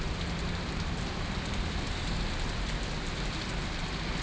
Wolong St., Da'an Dist. - Heavy rain
Heavy rain
Binaural recordings
Sony PCM D100+ Soundman OKM II